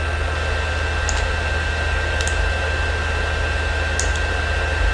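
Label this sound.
computer mouse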